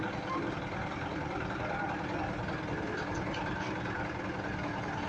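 Truck engine running steadily at low revs, a constant low rumble with a few faint ticks.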